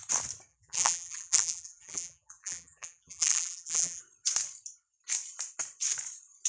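Footsteps crunching on a forest trail, about two steps a second, unevenly spaced.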